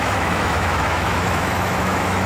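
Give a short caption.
Steady road traffic: cars and trucks driving through a busy multi-lane intersection, tyre noise and engines mixed.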